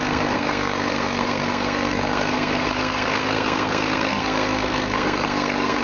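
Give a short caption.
Small single-cylinder racing engine of a quarter midget, heard onboard, running continuously at nearly constant high revs, its pitch rising and falling only slightly through the turns, with wind and tyre noise underneath.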